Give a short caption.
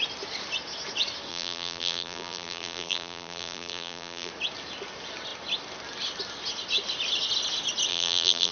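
Goldfinches twittering in rapid, high, chattering chirps that come in clusters, with sharp splashes and wing flutters as they bathe in a fountain birdbath. Water trickles steadily underneath.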